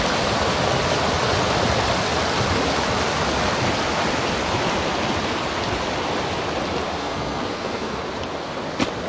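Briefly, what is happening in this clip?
Steady rush of water.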